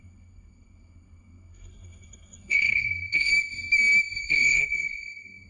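Hill myna giving four loud, high whistles in quick succession, each held on one steady pitch, the last fading away.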